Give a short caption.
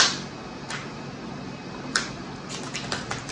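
Sharp clicks and taps of sleeved trading cards being handled and set down on playmats.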